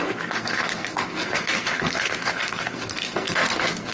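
Hands handling a small cardboard toy box and a crinkly foil blind-bag wrapper, giving a run of small crackles, rustles and clicks.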